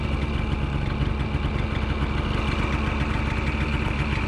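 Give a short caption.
Two-stroke snowmobile engine running steadily at a low, even speed.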